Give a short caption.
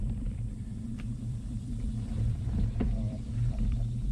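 Low, steady rumble of a mountain bike riding a dirt trail: knobby tyres rolling over the dirt and wind over the handlebar-mounted camera's microphone, with occasional small knocks from bumps.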